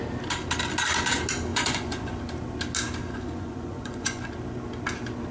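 Small metallic clicks and clinks of screws and aluminium antenna parts being handled, with a cluster about a second in and a few scattered ones after.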